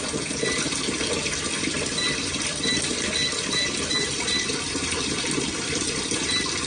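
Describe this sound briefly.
Kitchen tap left running: a steady, unbroken rush of water.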